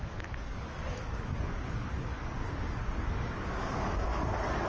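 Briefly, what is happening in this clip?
Road traffic noise: a loud, steady rumble.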